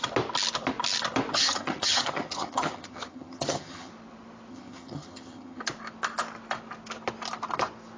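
Crankshaft installer tool being turned by hand, drawing a Yamaha AT2 125 two-stroke crankshaft into its main bearing in the aluminium crankcase. It makes a run of sharp mechanical clicks, about two a second, then pauses about four seconds in and resumes with more uneven clicks near the end.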